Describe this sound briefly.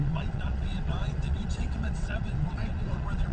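Steady low road and engine rumble heard from inside a car cruising on a freeway, with indistinct talking under it.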